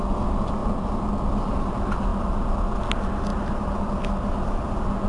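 Mercedes-Benz Citaro C2 city bus under way: a steady drone of engine and road noise with a constant low hum. A few light ticks or rattles come through, the clearest about three seconds in.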